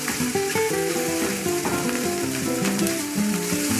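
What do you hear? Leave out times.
Shrimp and sliced onion sizzling steadily in an aluminium frying pan, stirred with a spatula that knocks and scrapes against the pan now and then.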